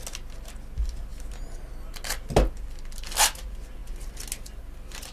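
A Bowman Chrome trading card pack being torn open: a series of sharp, crinkly rips of the wrapper, the loudest about two and three seconds in.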